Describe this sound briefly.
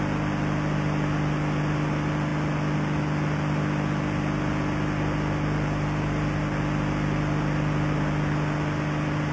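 Steady electrical mains hum, a low buzz of several even tones, over a constant hiss, the noise floor of an old analogue video recording. Nothing else stands out.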